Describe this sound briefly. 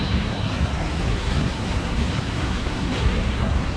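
Steady rushing of a small indoor waterfall splashing over rocks into a pool, a continuous even noise.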